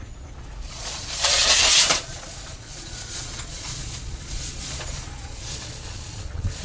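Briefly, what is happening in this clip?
Hand woodworking on a wooden stool: scattered knocks and taps of a hammer driving a chisel and of hardwood pieces being fitted together.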